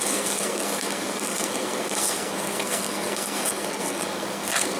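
Hands patting and rubbing dry seasoning rub onto a raw Chilean sea bass fillet: faint soft pattering and rustling of the loose rub, with a light click about a second in and another near the end, over a faint steady hum.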